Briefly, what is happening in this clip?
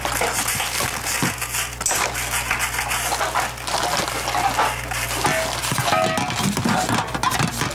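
Crumpling, crinkling and rustling of recyclable waste such as plastic packaging and paper: a dense crackle full of small clicks. A low steady hum sounds under it in the latter half.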